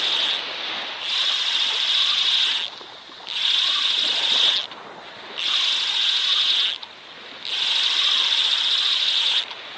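Spinning fishing reel being cranked to wind in line after a long surf cast. It makes a whirring buzz in bursts of one to two seconds with short pauses between, about every two seconds.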